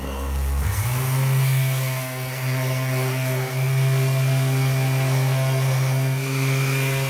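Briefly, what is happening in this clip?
Electric random orbit sander running, its disc grinding rust and mill scale off a steel hatch.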